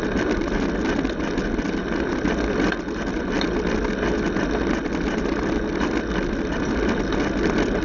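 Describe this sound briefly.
Steady rush of wind on a bicycle-mounted camera's microphone together with the hum of tyres rolling on asphalt, from a road bicycle ridden at a constant pace.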